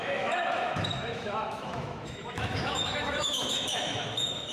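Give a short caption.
A basketball game in a gym: a ball bouncing on the hardwood floor amid players' indistinct shouts and calls, all echoing in a large hall.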